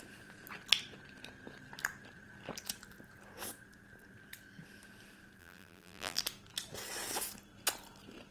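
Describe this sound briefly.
Close-miked mouth sounds of a man biting into and chewing a butter chicken leg piece: irregular wet clicks and smacks, with a faint steady hum behind.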